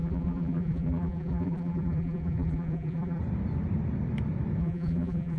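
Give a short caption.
Steady cabin noise of a jet airliner in flight after take-off: a dense low rumble of engines and airflow, with a faint steady tone above it.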